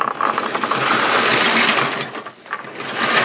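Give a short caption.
Model railway train running on the track: the locomotive's small electric motor whirring and the wagons' wheels clattering over the rail joints.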